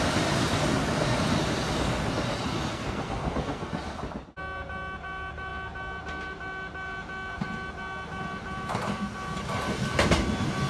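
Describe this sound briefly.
Kintetsu electric trains running past a platform, wheels clicking over the rail joints.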